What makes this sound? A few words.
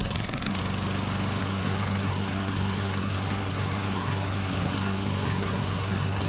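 lawn mower engine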